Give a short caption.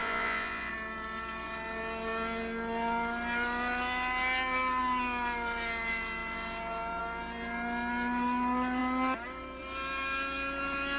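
The RC F-16 model's YS 45 glow engine and pusher propeller buzzing in flight, a single high drone whose pitch swoops down and up as the plane manoeuvres and passes.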